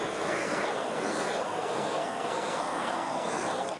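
Handheld gas torch flame burning with a steady hiss, played over wet epoxy to heat it and set the metallic gold lines moving; it cuts off suddenly just before the end.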